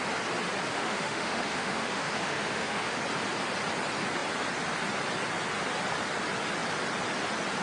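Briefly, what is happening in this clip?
Water rushing over a low concrete weir and gushing from several pipe outlets into churning white water: a steady, unbroken rush of falling water.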